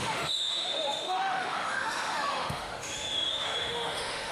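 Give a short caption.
Basketball game sounds in an echoing gym: many short squeaks of sneakers on a hardwood court, and a basketball being dribbled, with players' and coaches' voices calling out.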